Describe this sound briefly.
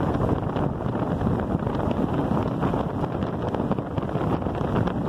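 Steady wind noise buffeting the microphone of a camera riding on an electric bike, mixed with a constant crackle of the tyres rolling over a loose gravel road.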